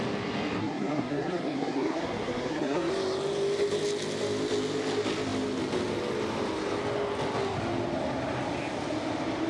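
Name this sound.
race truck engines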